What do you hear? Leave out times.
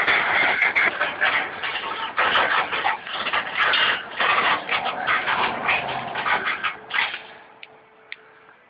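Ratchet strap being tightened by hand.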